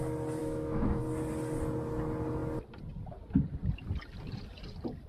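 Boat's outboard motor running steadily underway with hull and water noise, then cut off abruptly about three seconds in. After that come quieter wind and water sounds with scattered knocks on the stopped boat.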